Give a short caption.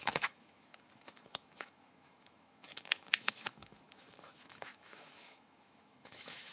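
Stickers being peeled off a glossy backing sheet, the sheet crinkling and crackling as it is handled. The sound comes in irregular bursts of sharp crackles and clicks with short quiet pauses between them.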